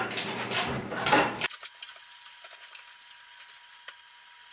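Hydraulic engine hoist being pumped by hand to lift an engine out of a car: three strokes about half a second apart in the first couple of seconds. Then only a faint hiss with a thin steady tone.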